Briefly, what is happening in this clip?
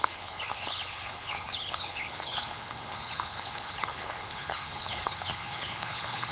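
Small birds chirping.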